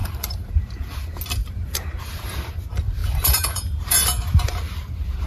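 Steel muskrat trap and its chain clinking and rattling as they are handled while the trap is set on a rod, with scattered clicks and two quick bursts of rapid rattling about two-thirds of the way in.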